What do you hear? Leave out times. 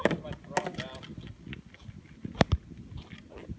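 Outdoor ambience with a steady low hum, scattered sharp taps and clicks, and faint voices now and then.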